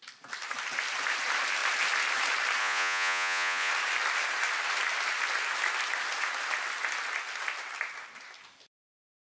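Audience applauding steadily, dense and even, easing slightly near the end before cutting off suddenly about nine seconds in.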